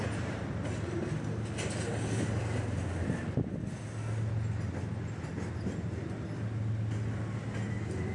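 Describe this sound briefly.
Double-stack container freight train passing close below, its wagons making a steady low rumble on the rails.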